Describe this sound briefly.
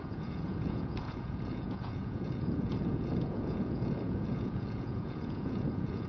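Wind and road vibration on the microphone of a handlebar-mounted camera on a moving bicycle.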